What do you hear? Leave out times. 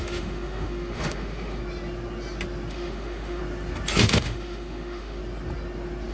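Light clicks and taps of a screwdriver and hand tools working the wiring terminals of a duct smoke detector on sheet-metal ductwork.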